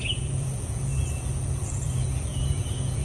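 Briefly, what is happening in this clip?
Outdoor birdsong and insects: a bird sings repeated runs of quick falling chirps over a steady high insect drone and a steady low hum.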